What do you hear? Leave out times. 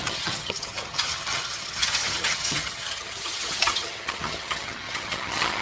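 Clear plastic wrapping rustling and crinkling while it is handled.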